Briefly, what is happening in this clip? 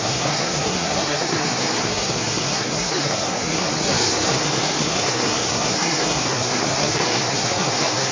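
Hong Kong MTR Island Line M-Train heard from inside the carriage while running through a tunnel: a steady roar of wheels on rail with a faint hum underneath.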